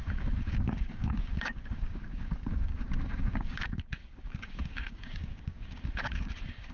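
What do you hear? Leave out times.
Mountain bike ridden over a dirt forest trail.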